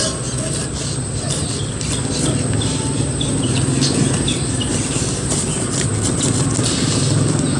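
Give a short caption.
Outdoor ambience with a steady, high insect drone, crickets, under light scratching and scuffling as puppies dig in loose dirt.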